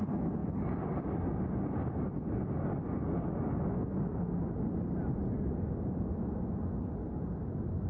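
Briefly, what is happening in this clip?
Concorde's four Olympus 593 turbojets heard from a distance as it flies past.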